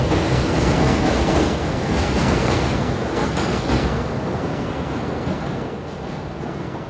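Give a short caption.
New York City Subway 1 train of R62A cars pulling out and running away along the track: a steady rumble of steel wheels on rail with repeated clicks over the rail joints.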